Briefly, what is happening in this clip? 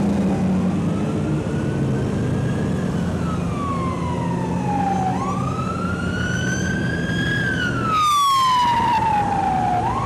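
Motorcycle engines running in a slow group ride, the nearest a 1997 Honda CBR600F's inline-four.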